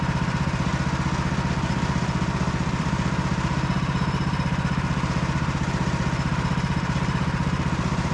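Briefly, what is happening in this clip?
Engine of a portable bandsaw sawmill running steadily.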